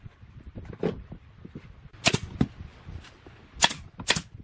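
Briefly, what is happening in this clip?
Pneumatic brad nailer firing brads into pine boards: over a dozen sharp shots, many in quick pairs, with short pauses between groups.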